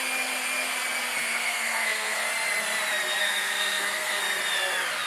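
Drel CON-EAS-1301 3.6 V cordless screwdriver driving a 4.5 x 48 mm screw into construction plywood: a steady motor whine that sinks slightly in pitch as the screw goes in, then stops near the end.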